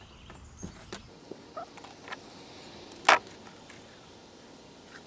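Small clicks and rustles of hands handling fireworks fuse and a multitool, with one sharper click about three seconds in.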